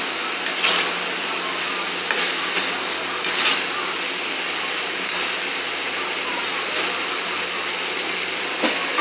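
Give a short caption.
Steel ladle scraping and clinking against a stainless-steel kadhai while paneer and vegetables are stir-fried.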